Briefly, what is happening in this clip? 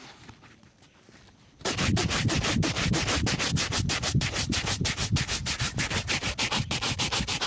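Bristle shoe brush rubbed rapidly back and forth over a polished black leather boot in quick, even strokes, buffing it to a shine.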